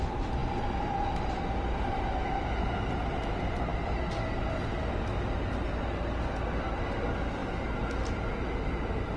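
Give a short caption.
Inside the front car of a JR East E231-series electric train: a steady rumble of wheels on rail.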